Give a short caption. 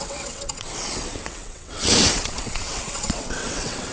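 A small spinning reel on an ice-fishing rod being cranked in uneven turns while a fish is played, the reel a little frozen from the cold.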